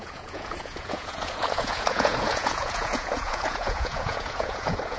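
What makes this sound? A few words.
dog splashing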